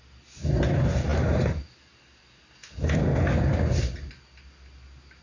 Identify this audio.
Sound effects > Objects / House appliances
Pulling out and back of swivel chair